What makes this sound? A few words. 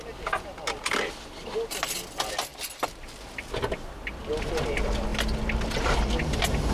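van engine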